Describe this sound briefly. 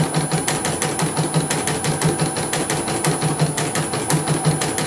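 CNY portable computerized embroidery machine stitching a design: a rapid, even clatter of needle strokes with a faint motor whine, the hoop carriage stepping under it. It is running normally on a test stitch after repair.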